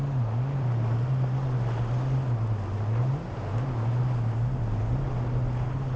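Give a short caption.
Powerboat engines running through rough inlet water, over steady wind on the microphone and surf.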